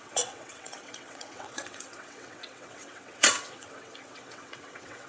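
Steel ladle and pan clinking against a steel vessel as thick cucumber kootu is emptied out: a few faint clinks, the loudest about three seconds in.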